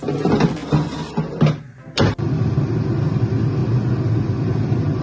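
Cosori air fryer basket being handled and pushed in, with a sharp click about two seconds in, then the air fryer's fan starting and running with a steady hum.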